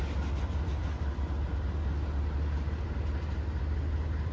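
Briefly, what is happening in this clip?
Diesel-hauled freight train running, a loud steady low rumble with the noise of railcars on the rails.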